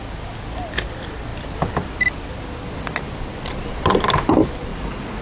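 Fishing gear being rummaged through and handled aboard a kayak: a few scattered small clicks, then a short burst of louder knocks and rattles about four seconds in.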